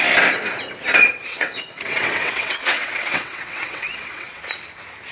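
Dry leaves rustling and crunching with scattered knocks and scuffs from a phone being handled and swung, plus a few short, high, rising chirps.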